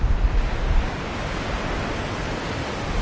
Taitung County, Taiwan - Sound of the waves
At the beach, Sound of the waves, Fighter flight traveling through, Zoom H6 M/S + Rode NT4
Taitung City, Taitung County, Taiwan